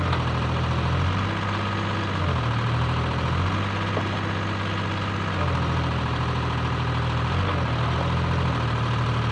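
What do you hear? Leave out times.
Dynahoe 160 backhoe engine running steadily.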